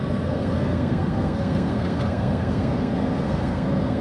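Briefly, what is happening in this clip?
Steady cabin noise in cruise aboard an Embraer 190: a constant rush of airflow with the hum of its GE CF34 turbofan engines, heard from inside the cabin.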